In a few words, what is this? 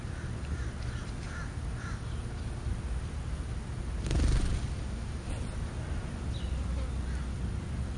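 engine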